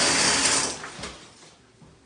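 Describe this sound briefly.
Shower curtain being pulled open along its metal rod.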